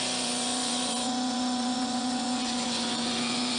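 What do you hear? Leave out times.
Gas chipper shredder with a 212 cc OHV engine running at a steady, constant speed while green sunflower stalks are fed into its chute and chopped, with a few sharp cracks.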